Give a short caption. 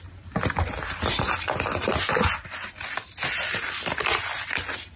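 Stickers being peeled off a paper backing sheet and the glossy sticker sheets rustling and crinkling as they are handled, in uneven runs of short crackles and rustles.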